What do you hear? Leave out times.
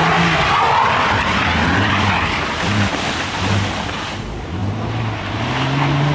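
Rally car engine revving up and down through gear changes, with tyres sliding and skidding on snowy, icy tarmac as the car corners, heard across several cut shots.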